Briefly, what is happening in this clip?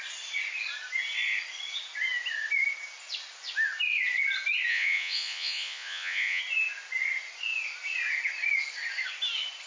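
Small birds chattering in waves of quick, high overlapping chirps, over a faint steady outdoor hiss.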